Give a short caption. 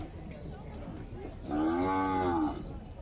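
Nelore cattle mooing.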